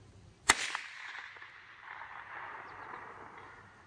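A single shot from a Tikka T1x .22LR rimfire rifle about a second in, a sharp crack followed by a long echo that fades out over about three seconds.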